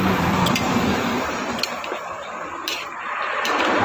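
Pot of pork and cabbage soup at a rolling boil on a gas burner: a steady rushing hiss that swells and eases, with a few light clicks.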